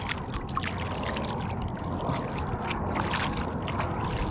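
Small waves lapping and splashing against a kayak hull: a steady wash of water broken by many short, quick splashes.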